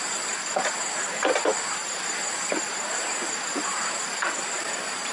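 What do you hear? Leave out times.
Steady high-pitched insect chorus droning throughout, with scattered light knocks and clicks as pots and wood are handled.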